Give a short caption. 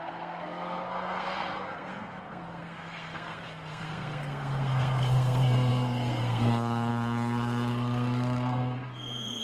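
Škoda rally car's engine running hard as it approaches, growing louder and rising in pitch.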